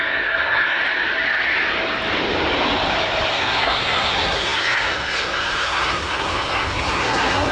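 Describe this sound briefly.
Eurofighter Typhoon's twin EJ200 jet engines at takeoff power, a loud continuous jet roar as it lifts off and climbs away.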